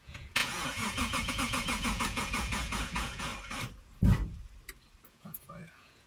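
Lexus IS200's 1G-FE inline-six cranked on the starter for about three seconds with an even pulsing, turning over but not firing: a weak battery and a Speeduino trigger angle set to zero, by the tuner's account. The cranking stops, and a single loud thump follows.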